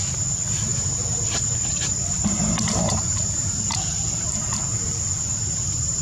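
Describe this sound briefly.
Insects shrilling outdoors: one steady high-pitched drone that never lets up. Scattered faint clicks and a low steady rumble lie underneath it.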